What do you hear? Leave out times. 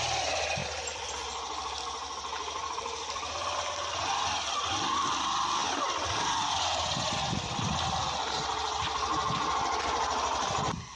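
Motorcycle engine running while travelling along a rough dirt road.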